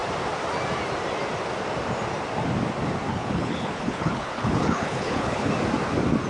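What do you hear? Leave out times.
Lake Michigan surf: small waves breaking and washing steadily on the beach, with wind buffeting the microphone.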